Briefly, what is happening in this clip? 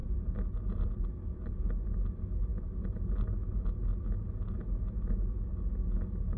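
A car driving at highway speed: a steady low rumble of road and engine noise, with scattered faint clicks throughout.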